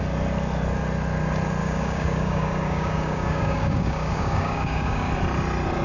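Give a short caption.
A small wooden motorboat's engine running steadily while under way.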